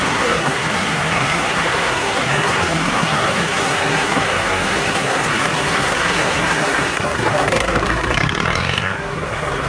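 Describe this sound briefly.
Old farm tractor engines running.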